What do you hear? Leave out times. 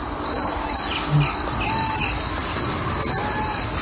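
Crickets trilling in the grass at dusk: a faint, steady, high-pitched pulsing chirr.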